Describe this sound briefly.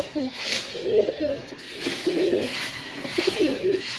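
Domestic pigeons cooing over and over, one low warbling coo after another.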